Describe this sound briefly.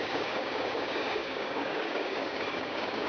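Freight train cars rolling past, a steady rumble and rattle of wheels on rail.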